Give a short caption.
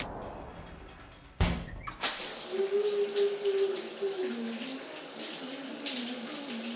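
Shower running.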